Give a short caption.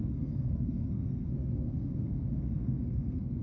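Jet airliner cabin noise on descent: the steady, even rumble of the engines and the airflow over the fuselage, heard from a seat over the wing. A few faint ticks sound in the cabin.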